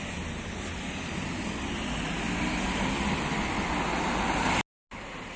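Outdoor street noise: a steady rush of road traffic and wind on the microphone. It swells a little, cuts out abruptly for a moment about four and a half seconds in, then goes on more quietly.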